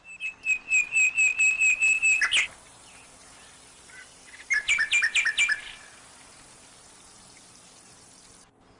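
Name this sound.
bird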